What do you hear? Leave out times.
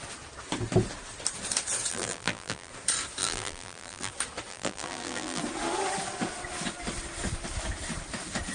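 Scattered light taps, clicks and rustles of hand food preparation: a wooden rolling pin knocking on a dough board, and fresh herb stems being snapped and stripped.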